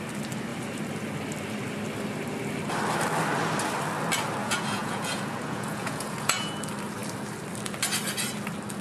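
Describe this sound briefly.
Food sizzling steadily on a flat-top griddle.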